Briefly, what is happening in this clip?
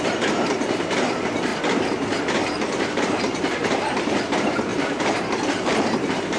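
An EWS Class 66 diesel freight locomotive passing with a train of open box wagons.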